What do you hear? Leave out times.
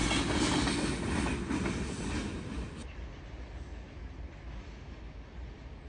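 Freight train's covered hopper cars rolling past, the wheels clattering over the rail joints.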